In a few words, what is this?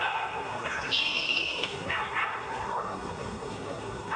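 goose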